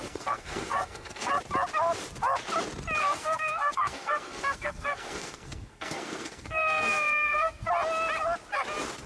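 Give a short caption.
A pack of beagles baying on a rabbit's trail: many overlapping bawling calls, one after another, throughout.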